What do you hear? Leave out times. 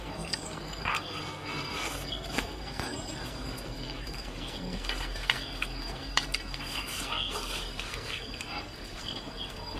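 Two people eating from bowls with chopsticks: chewing and slurping, with frequent short clicks of chopsticks against the bowls.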